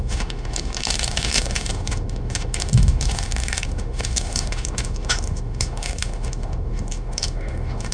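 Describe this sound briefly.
Crackle slime clay crackling and tearing as fingers squeeze and pull its crust apart.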